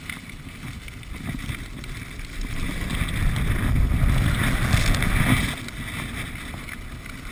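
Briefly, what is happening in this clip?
Skis sliding and scraping over packed snow, with wind rushing over the microphone of a skier's mounted camera.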